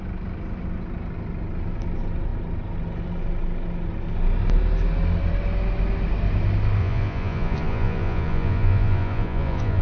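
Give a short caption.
Scania OmniLink single-decker bus heard from inside the passenger saloon.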